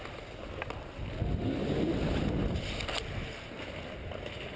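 Ice hockey skates gliding and scraping on the ice, heard from a camera worn by the skater: a steady rushing noise that swells for a couple of seconds, with a couple of faint sharp clicks.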